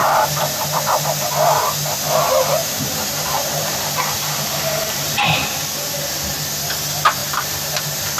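A thin metal printing plate is handled and fitted onto the plate cylinder of a Manugraph web offset newspaper press, giving scattered clattering, clicks and a brief louder scrape about eight seconds in. A steady low machine hum runs underneath.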